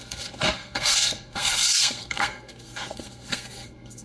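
Paper scratch-off lottery tickets being handled on a tabletop: two sharp taps and two brief rubbing, sliding sounds as a card is moved across the surface.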